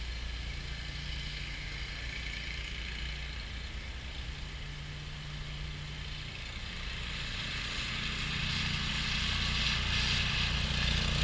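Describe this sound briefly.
2006 Ford F250's 6.0 Powerstroke diesel engine running as the truck drives off across the lot and comes back.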